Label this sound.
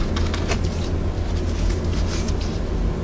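cornflakes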